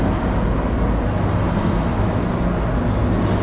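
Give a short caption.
Steady low rumble and hiss of outdoor background noise around the railway.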